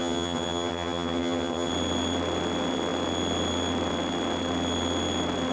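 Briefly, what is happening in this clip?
Piper Seminole's twin four-cylinder engines and propellers at high power, a steady low drone heard muffled in the cabin, with a thin steady high-pitched whine over it.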